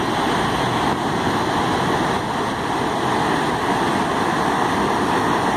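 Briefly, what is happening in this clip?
Muddy floodwater from a swollen river rushing across a flooded road and churning against a chain-link fence: a steady, loud rush of water.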